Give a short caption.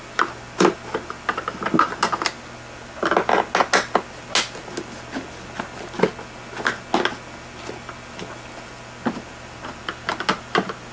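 Screwdriver clicking and scraping on screws in the hard plastic motor housing of a tub vacuum, with plastic parts knocking and rattling as they are handled.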